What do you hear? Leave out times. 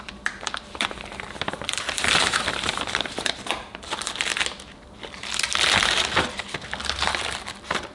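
Plastic zip bag crinkling and crunching as digestive biscuits inside are crushed by hand. After a short pause, a wooden rolling pin rolls back and forth over the bag in quick repeated strokes, grinding the biscuits into crumbs.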